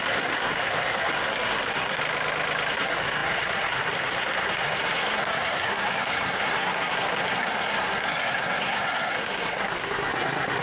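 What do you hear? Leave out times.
Yanmar CT226 crawler tractor's diesel engine idling steadily.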